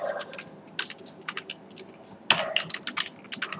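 Typing on a computer keyboard: a short run of keystrokes at the start, a pause with a few stray taps, then a quicker run of keys a little after halfway.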